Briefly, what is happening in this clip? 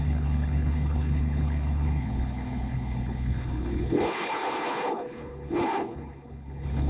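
Illinois Central six-chime steam whistle blown in long blasts. Each blast slides up into a full, steady chord and is broken by a few short cut-offs.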